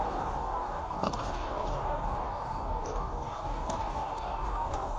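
Floorball play on a hard sports-hall floor: running footsteps and the hall's steady echoing noise, with a few sharp knocks from sticks and ball.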